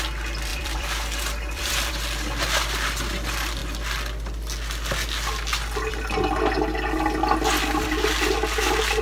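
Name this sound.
water tap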